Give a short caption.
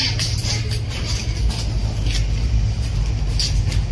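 Dry coconut palm fronds faintly rustling and crackling in scattered short crackles as they are plaited and tied into a thatch panel.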